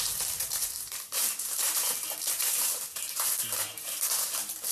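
Plastic packaging crinkling and rustling in irregular crackles as a magazine is unwrapped and handled.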